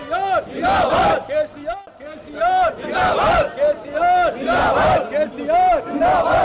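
A crowd of people shouting a slogan in unison, over and over, with short loud shouts about two a second.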